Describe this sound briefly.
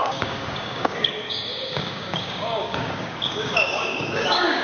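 Basketballs bouncing on a hardwood gym floor during a pickup game, with indistinct players' voices calling out over them.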